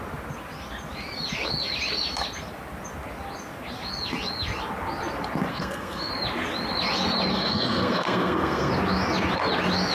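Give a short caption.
Small birds chirping over and over, short high notes repeating through the whole stretch.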